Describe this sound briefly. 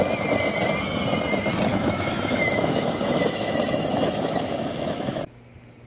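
Kids' ride-on tractor with upgraded 24-volt electric motors driving and drifting on asphalt: a steady motor whine over the rough scraping of its wheels sliding on the road.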